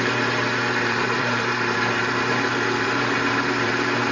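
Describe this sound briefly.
A few light handling knocks.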